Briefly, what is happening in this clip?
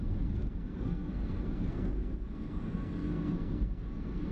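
Steady engine and road noise of a car driving at highway speed, heard from inside its cabin.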